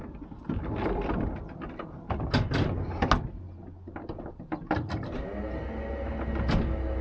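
A string of clicks and clunks from door and other mechanisms aboard a metre-gauge electric railcar. A steady low hum sets in about five and a half seconds in.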